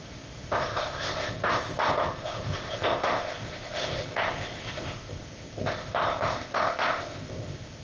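Chalk writing on a chalkboard: a run of sharp taps and short scratches as words are written, starting about a second in and stopping about two seconds before the end.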